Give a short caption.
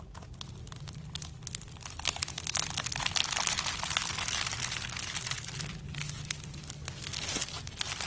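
Foam-bead slime (floam) being pressed, stretched and squeezed by hand.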